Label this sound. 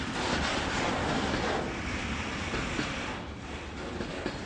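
freight train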